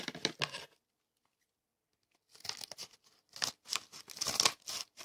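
A mailed package being torn open: its wrapping tearing and crinkling in quick noisy strokes, a pause of about a second and a half, then more, denser tearing and crinkling.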